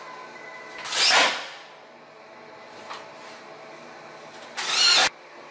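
Makita cordless drill driving screws into a cabinet door hinge in two short runs of about half a second each, the first a little under one and a half seconds in and the second about four and a half seconds in.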